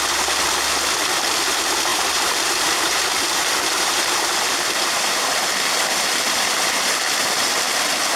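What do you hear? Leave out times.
Small waterfall pouring down rock ledges and splashing onto stones in a shallow pool: a steady, even rush of falling water.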